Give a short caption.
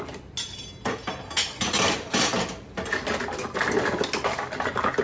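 Kitchen utensils and cutlery clinking and rattling as they are rummaged through and lifted out of a wooden drawer, in irregular clattering spells with brief pauses.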